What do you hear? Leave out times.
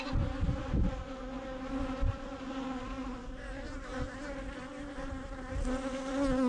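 Honeybees buzzing close by in a steady hum whose pitch wavers now and then as bees fly near, with a couple of brief low thumps.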